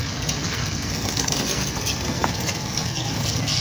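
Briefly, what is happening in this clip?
Many birds' wings flapping and fluttering, a steady rustle of small wingbeats.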